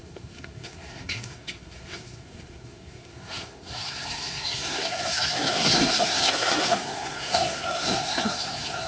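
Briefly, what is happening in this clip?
Vaterra Ascender RC crawler's electric motor and drivetrain gears whining, the pitch wavering with the throttle as it churns through slushy snow.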